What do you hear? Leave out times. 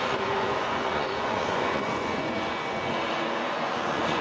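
A CH-53E Super Stallion, a three-engine turbine heavy-lift helicopter, running with its rotor turning: a loud, steady noise with a whine that comes and goes.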